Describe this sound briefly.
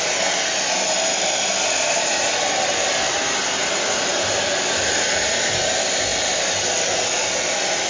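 Hair dryer running steadily: an even rush of blown air and motor, its tone drifting slowly.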